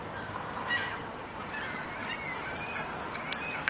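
A flock of gulls calling, many short calls overlapping and gliding up and down in pitch. A few sharp clicks near the end, the loudest just before it stops.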